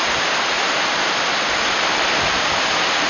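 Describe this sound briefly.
Strong wind rushing through tree foliage, a steady even hiss of leaves and branches.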